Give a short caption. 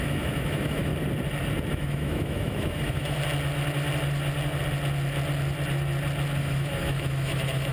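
Tricopter's three motors and propellers running steadily with a buzzing drone, heard from the onboard camera.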